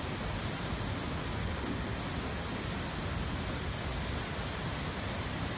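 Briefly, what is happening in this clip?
Muddy floodwater surging through a concrete channel beneath a bridge: a loud, steady rush of water.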